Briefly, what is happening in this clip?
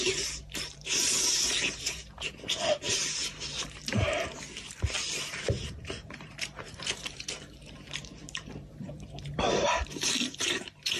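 Close-up wet eating sounds of a man eating a braised goat's head by hand: irregular slurping, sucking and chewing as he pulls soft meat and skin from the bone.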